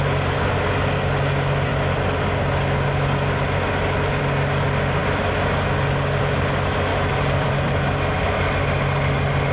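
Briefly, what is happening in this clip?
Big-rig diesel engines running as semi trucks pull away and drive slowly past.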